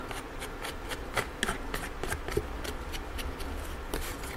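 Small ink pad rubbed and dabbed along the edges of white cardstock pieces to shade them: quick repeated scuffing strokes, about four or five a second, with the paper rustling as it is turned in the hand.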